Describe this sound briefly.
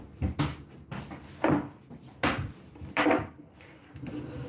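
A handful of irregular knocks and clatters of kitchen things being handled and set down on the table.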